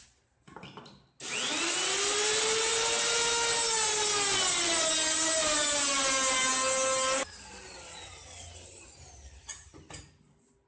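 Compact trim router cutting a circular groove in 15 mm plywood on a circle-cutting jig. The motor starts with a sudden loud whine about one and a half seconds in, its pitch sinking slowly as it cuts. About seven and a half seconds in it is switched off and winds down with a falling whine, followed by a couple of light knocks.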